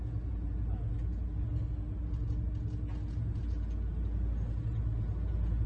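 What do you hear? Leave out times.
Steady low rumble of assembly-hall ambience, with a faint hum and a few light scattered clicks of tools or parts.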